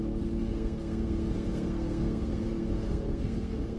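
Sea-Doo GTX jet ski running at speed, a steady engine note over the rush of churned water and spray.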